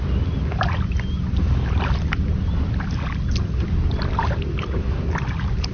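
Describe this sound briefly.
Kayak paddle strokes.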